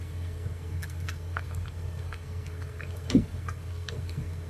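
A steady low hum under faint scattered clicks, with one soft thump about three and a half seconds in.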